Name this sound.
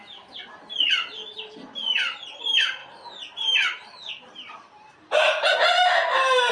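rooster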